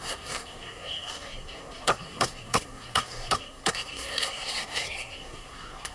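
Sharp knocks of a large katla fish tail being chopped into steaks on a boti blade over a wooden block, forcing through the thick backbone: a few light knocks at the start, then a run of about six loud ones, nearly three a second, around the middle. The boti is not very sharp.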